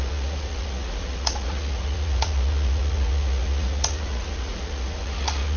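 Four faint, isolated computer mouse clicks, spaced a second or so apart, over a steady low hum.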